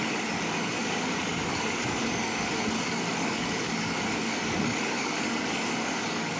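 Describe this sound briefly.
JCB backhoe loader's diesel engine running steadily, its pitch even throughout.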